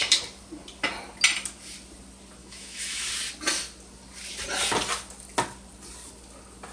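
Kitchen clatter: a handful of separate knocks and clinks of metal pans and utensils being handled, with a short soft rustle about three seconds in. Near the end, hands toss floured beef short ribs on an aluminium sheet pan.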